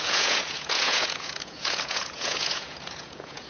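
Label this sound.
paper bag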